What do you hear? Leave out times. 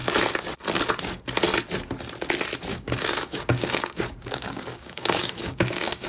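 Hands pressing and kneading a thick yellow slime, making dense, fast crackling and squelching.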